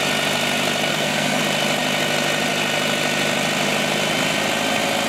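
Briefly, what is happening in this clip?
Engine of a pile-boring rig's winch running steadily at a constant speed, with a slight pitch shift now and then.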